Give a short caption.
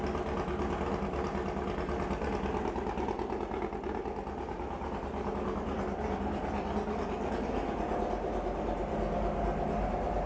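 Newly built 2332cc air-cooled VW flat-four with twin 48 IDA Weber carburettors and an open header exhaust, idling on one of its first runs.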